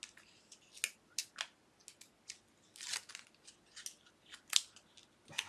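Release paper being peeled by hand off small pieces of foam mounting tape: a scatter of faint, irregular crinkles and ticks.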